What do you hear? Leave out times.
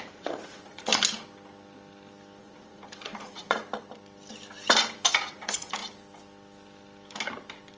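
Light, irregular metallic clicks and small clusters of clinks as warp threads are drawn through the slots of a loom reed, a few at a time. A faint steady hum runs underneath.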